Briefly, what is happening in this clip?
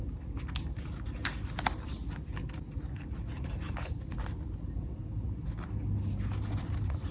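A sheet of origami paper being folded and creased by hand: faint rustling with scattered sharp crackles as folds are pressed.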